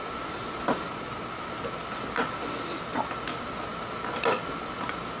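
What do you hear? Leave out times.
Light clicks and taps of small plastic parts on a capsule-toy figure as its head cover is pulled off and snapped back on. The clicks are scattered and single.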